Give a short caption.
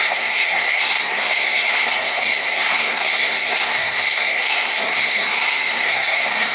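Battery-operated Yonezawa Happy the Clown Puppet Show tin toy running: its motor and gears whirring with a steady metallic jingling and rattling as the clown works the Pinocchio puppet.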